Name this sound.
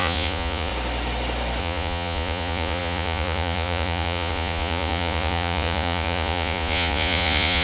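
grinder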